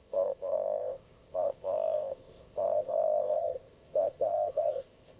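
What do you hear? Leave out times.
Zebra dove cooing.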